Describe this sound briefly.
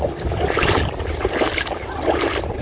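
Legs wading through shallow seawater: a series of swishes and splashes, with a low wind rumble on the microphone.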